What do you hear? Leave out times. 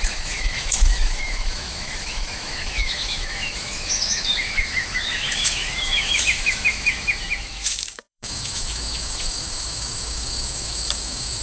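Night-time chorus of crickets and other insects, in three clips cut together.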